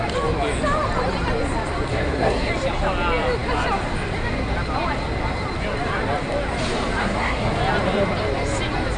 Yonghe, New Taipei City - Night Market
Night Market, Sony PCM D50 + Soundman OKM II
Yonghe District, New Taipei City, Taiwan, 30 August 2013, 21:02